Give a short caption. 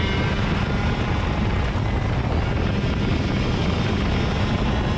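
Single-cylinder two-stroke engine of an IAME KA100 rental kart heard onboard at racing speed.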